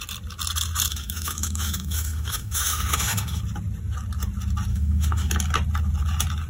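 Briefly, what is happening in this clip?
Paper rustling and crinkling with small scrapes and clicks, as a paper flower and a kraft-paper envelope are handled and pressed together.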